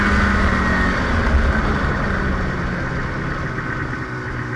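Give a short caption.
550 Voyageur snowmobile engine running along a trail, its pitch rising and falling with the throttle.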